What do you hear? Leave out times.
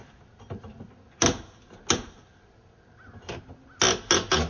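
Hammer claw prying brick molding off an exterior door frame, worked down its length a little at a time: a series of sharp knocks and cracks in clusters of two or three.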